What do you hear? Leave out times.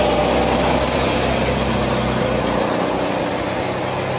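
Many honey bees buzzing steadily as they forage on Japanese knotweed blossoms.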